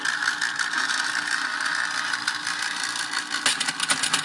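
Boston Model 18 electric pencil sharpener running with its cover off: a steady motor whir with a rapid rattle of clicks from the gear train, busier near the end. One gear has broken-off teeth, so at that spot the motor just spins without turning the big gear.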